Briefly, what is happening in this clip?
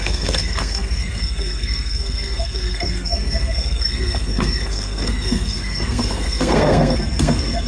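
Night insects, crickets among them, chirp steadily in a rapid, high pulsing trill. Over it come the rustle and crackle of a foam sleeping mat being shaken out and laid down.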